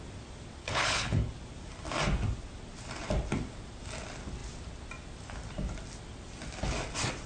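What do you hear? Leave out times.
Chef's knife chopping blanched wild greens on a wooden cutting board.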